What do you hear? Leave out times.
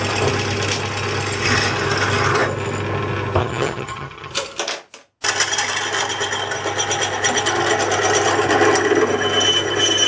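A small metalworking lathe drilling into an aluminium casting clamped to its cross-slide: a steady motor hum under a harsh cutting noise.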